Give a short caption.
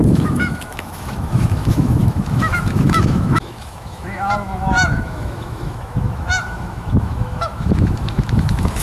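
Geese honking over and over from the nearby pond.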